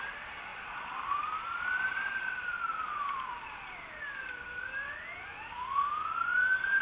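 Emergency vehicle siren wailing, its pitch rising and falling slowly, about one full sweep every five seconds.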